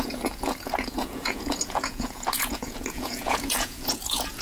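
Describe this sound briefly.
Close-miked chewing and biting of Korean blood sausage (sundae), a dense run of small mouth clicks and smacks.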